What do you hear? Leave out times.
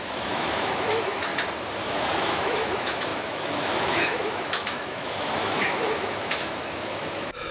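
Air rowing machines worked at full effort: the fan flywheel whooshing steadily with each stroke, with clicks and clinks from the handle, chain and seat.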